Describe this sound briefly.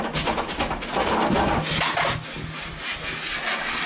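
Cardboard box being slid up and off a foam-packed portable propane heater: a long scraping rub of cardboard against the foam packing, with many small knocks.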